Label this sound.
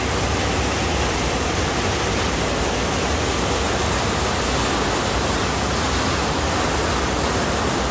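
firecrackers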